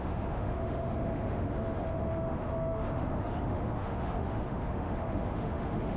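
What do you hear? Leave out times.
Steady road and wind noise from a car driving at speed.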